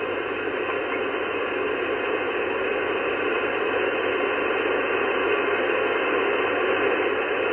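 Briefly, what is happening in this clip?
Steady hiss of band noise from an sBitx shortwave transceiver receiving in upper sideband on 27.555 MHz with no voice on the channel, the hiss cut off above about 3 kHz by the receiver's filter. A faint low hum runs underneath.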